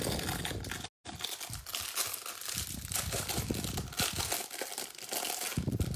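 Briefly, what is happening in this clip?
Crinkling and tearing of a thin plastic wrapper as it is pulled off a stack of football trading cards taken from a hanger box.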